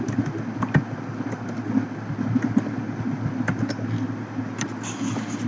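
Typing on a computer keyboard: faint, irregular key clicks, with a quick run of keystrokes about five seconds in, over a steady low hum.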